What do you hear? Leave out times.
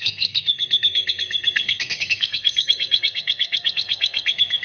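Lovebird ngekek.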